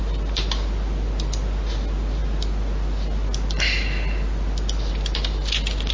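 Sparse computer mouse and keyboard clicks while modelling in CAD software, a few single clicks early on and a quick cluster near the end, with a short soft hiss about four seconds in.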